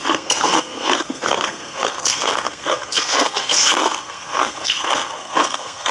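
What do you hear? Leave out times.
Biting and chewing a slab of ice coated in matcha powder.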